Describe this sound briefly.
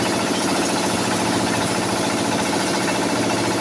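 Village posho mill running: a small stationary engine drives a maize grinding mill with a steady mechanical drone and a regular pulse.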